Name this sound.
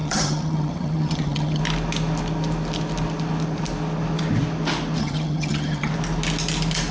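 ice cream scoop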